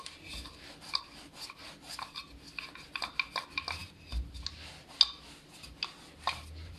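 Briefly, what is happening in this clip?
Wooden rolling pin rolling out a slab of pastry dough on a stone countertop.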